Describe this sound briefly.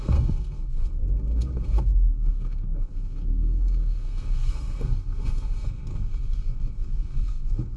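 Maruti Suzuki Ciaz sedan heard from inside the cabin as a steady low engine and road rumble while driving through a narrow lane.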